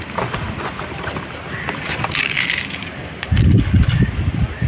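Wind buffeting the microphone in gusts, with low rumbling bursts, the loudest about three and a half seconds in. A short hissing rustle comes just before it.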